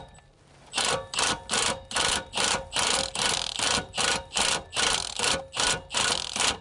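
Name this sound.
wrench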